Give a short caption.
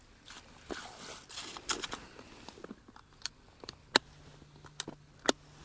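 An ice-fishing tip-up being handled and set over a hole: scattered sharp clicks and rattles, with a few longer bursts of rustling.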